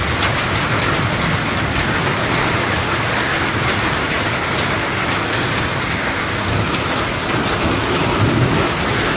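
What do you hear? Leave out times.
Steady rain falling.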